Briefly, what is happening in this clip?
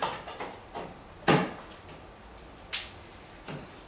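Irregular knocks and clicks of a wooden toe-kick panel being pressed against a cabinet base as its clips are lined up.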